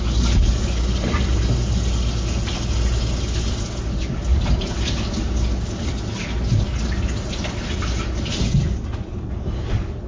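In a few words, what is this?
water tap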